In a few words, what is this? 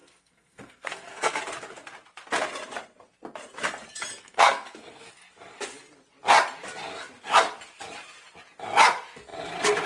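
dog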